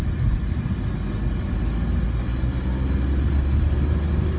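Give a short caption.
Steady low rumble of a car's engine and tyres on the road, heard from inside the cabin, easing a little a few times.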